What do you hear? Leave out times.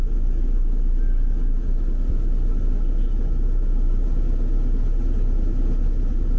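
City bus driving along a road, its engine and tyres making a steady low rumble heard from inside the bus.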